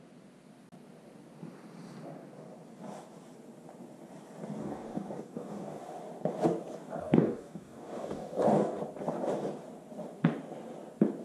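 Rujo Roscoe caiman cowboy boots being pulled on over jeans: leather and denim rustle, with a few sharp thumps as the boots drop onto the carpeted floor, the loudest about two-thirds of the way through and near the end.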